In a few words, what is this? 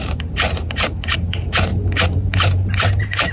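ferro rod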